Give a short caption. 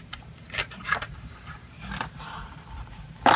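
A page of a large hardcover book being turned by hand: several short paper rustles and swishes.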